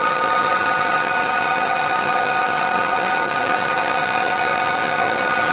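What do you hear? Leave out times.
Sikorsky S-76 helicopter's turbine engines and rotor running steadily on the pad, heard from inside the cabin: a constant whine made of several steady tones, with no change in pitch or level.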